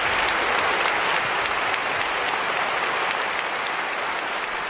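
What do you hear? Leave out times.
Audience applauding steadily.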